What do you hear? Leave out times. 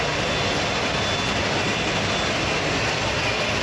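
Steady rushing background noise of a large exhibition hall, holding at a constant level throughout with no distinct events.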